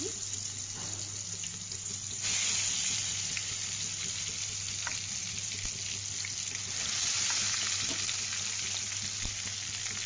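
Whole masala-stuffed brinjals sizzling in hot mustard oil in a steel kadhai, a dense, steady hiss. The sizzle swells afresh twice, about two and a half and seven seconds in, as more brinjals go into the oil. There is one sharp tap near the end.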